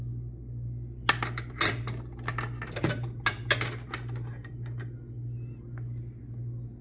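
Charly/Finsterwalder Paralock quick-release carabiners clicking and clattering against the metal pan of a dial kitchen scale as they are set on it to be weighed: a quick run of sharp clicks and knocks over about three seconds, with a steady low hum underneath.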